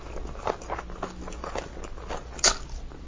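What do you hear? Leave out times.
A mouthful of napa cabbage kimchi and rice being bitten and chewed: a run of short crisp crunches and clicks.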